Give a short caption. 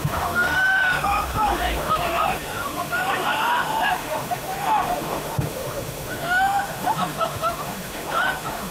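Players and a small crowd calling and shouting across an open football ground.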